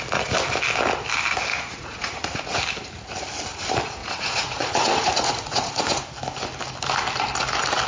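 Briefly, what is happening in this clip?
Hands handling a glossy vinyl M&M-character zippered pouch.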